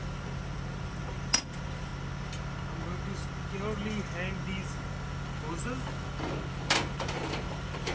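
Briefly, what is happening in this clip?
Semi-truck's diesel engine idling steadily.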